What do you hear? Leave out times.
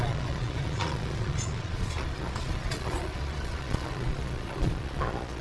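Busy café ambience: a steady low hum with scattered clinks of dishes and cutlery and faint voices.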